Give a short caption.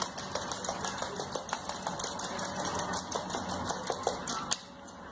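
A parrot's claws clicking and scrabbling fast and irregularly on a hard floor as it wrestles a plush toy, over a steady rustling.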